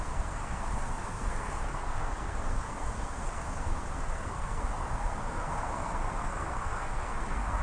Soundscapes > Urban
AMBInsc Bow-winged grasshoppers on a hill by the busy roads, Karlskrona, Sweden
Recorded 10:24 16/08/25 In a dry grassy field on top of the Blåport hill on a summer day. While cars from a highway and road drive by lots of bow-winged grasshoppers are heard, competing with the traffic in loudness. Also a pigeon, and a nearby flagpole is heard at the end. Zoom H5 recorder, track length cut otherwise unedited.
Daytime, Hill, Bow-winged, Road, Field, Stridulating, Grasshopper, Traffic, Town, Summer, Grass, Cars, Field-Recording, Pigeon